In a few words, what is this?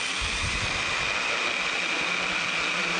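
chain saw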